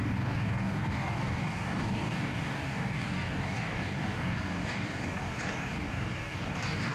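Steady low rumbling outdoor noise, with a few faint brief sounds in the second half.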